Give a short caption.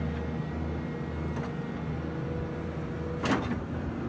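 Excavator engine running steadily while the bucket lifts and dumps soil.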